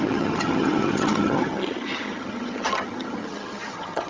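2015 Aston Martin Vanquish's V12 idling, then switched off at the start/stop button: the engine note cuts out about one and a half seconds in. A faint, slowly falling hum and a few sharp clicks follow.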